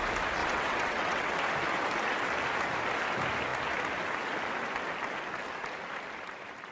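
Audience applauding, steady at first and fading out near the end.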